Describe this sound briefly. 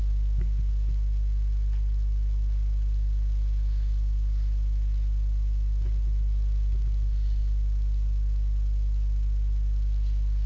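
Steady low electrical mains hum with a stack of evenly spaced overtones, and a few faint clicks.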